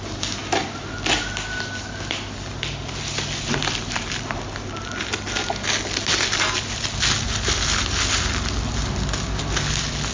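Scissors cutting through tape and black plastic bubble wrap on a parcel, the wrap crinkling and crackling as it is handled and pulled open. The crinkling gets busier in the last few seconds.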